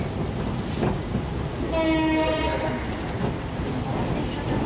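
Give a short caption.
Diesel train running with a steady low rumble as it moves slowly along the platform, with occasional wheel clicks.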